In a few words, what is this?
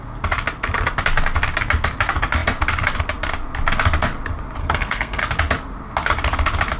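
computer keyboard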